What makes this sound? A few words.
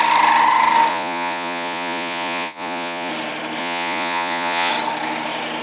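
wood lathe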